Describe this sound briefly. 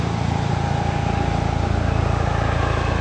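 Ocean surf breaking and washing over rocks.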